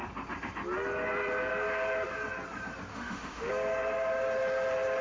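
Train whistle sounding two long blasts, each a chord of several tones, the second longer, over a fast rhythmic chugging of a moving train.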